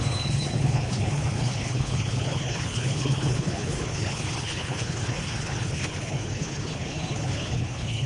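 A steady low mechanical hum, like an engine running, over street background noise.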